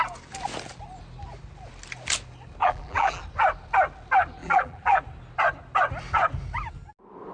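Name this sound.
dog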